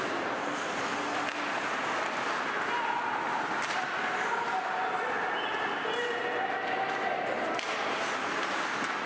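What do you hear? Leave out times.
Hockey spectators shouting and calling out continuously, many voices overlapping, with occasional knocks of puck and sticks against the boards.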